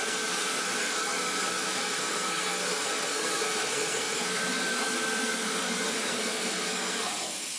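Hercus PC200 lathe running at 1400 rpm while a cross-hole countersink cuts a deep countersink into a free-cutting steel bush: a steady hiss with a few faint steady tones, which stop just before the end.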